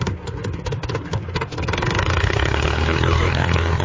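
An engine picking up speed: separate firing pulses come faster over the first couple of seconds, then it settles into a steady run.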